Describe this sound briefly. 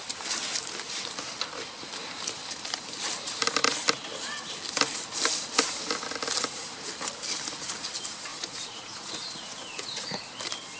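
Outdoor ambience in a goat pen: scattered light rustles and clicks.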